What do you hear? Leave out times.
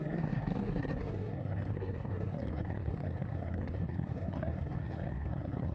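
Motorcycle engine running under way, heard from on the bike, its note rising and falling several times with the throttle, over a steady rush of wind and road noise.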